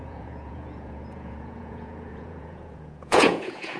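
A single shot from an SKS rifle firing old 7.62×39 mm plastic-core training ammunition: one sharp report about three seconds in, with its echo trailing off over about a second.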